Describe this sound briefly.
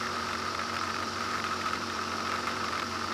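Light aircraft's piston engine and propeller running steadily at a constant pitch in cruising flight, heard inside the cockpit.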